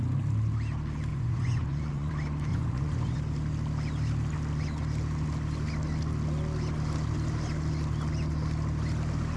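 Mercury outboard motor running steadily with a low hum, with water washing past the hull.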